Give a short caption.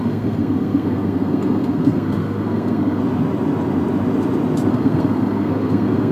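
Jaguar XJ6 3.2's straight-six engine, heard from inside the cabin.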